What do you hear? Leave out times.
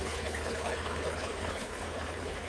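Diesel engines of heavy earthmoving machinery running steadily with a deep, constant hum.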